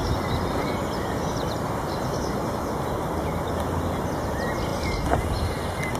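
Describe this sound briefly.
Steady, faint outdoor background noise, with a few faint bird calls now and then.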